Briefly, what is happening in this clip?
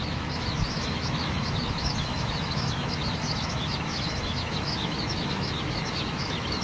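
Boeing 767's two turbofan engines running at taxi idle: a steady low rumble with a steady high tone, slowly growing louder as the jet taxis closer. Rapid high chirping runs over it throughout.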